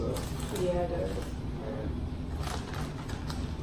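Crinkling of a chip bag as it is handled and chips are pulled out, with scattered sharp crackles.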